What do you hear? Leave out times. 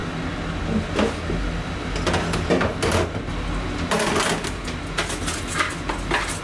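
Kitchen prep sounds: scattered clicks and knocks of a knife and utensils on a plastic cutting board and counter over a steady low hum.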